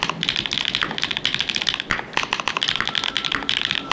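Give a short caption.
Fast, continuous typing on a GEONLAB F1-8K mechanical keyboard with lubed linear switches made from NovelKeys Cream stems in Cherry black nylon housings, on an FR4 plate under GMK Pulse keycaps: a dense run of key strikes bottoming out, broken by a few brief pauses.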